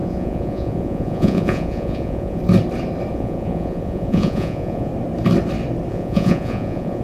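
A knife chopping scallions on a wooden cutting board: about seven separate knocks, unevenly spaced, over a steady low hum.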